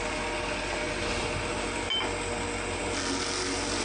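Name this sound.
wood lathe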